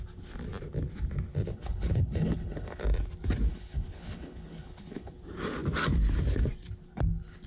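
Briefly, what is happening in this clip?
Cardboard watch box being handled: short irregular scrapes and taps of cardboard as the box is slid from its sleeve and its flaps are pulled open.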